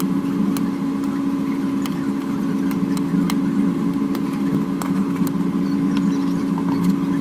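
A steady hum of a running motor, with scattered light clicks over it.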